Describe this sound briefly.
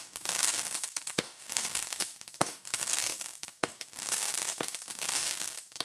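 A 'Hot Tamale' consumer firework firing.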